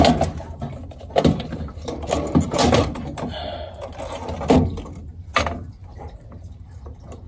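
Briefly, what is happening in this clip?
Irregular knocking, clicking and rubbing of hands working the G35's fuel pump assembly at the tank opening.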